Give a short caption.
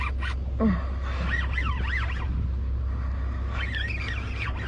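Spinning reel cranked in spells against a fish on a bent rod, with quick clicks and short whining glides from the reel and line. Under it runs the steady low hum of the boat's engine.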